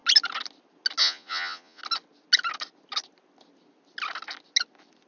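Plastic pipette tip dragged along the bottom of a clear plastic dish in about eight short scraping strokes, each lasting a fraction of a second.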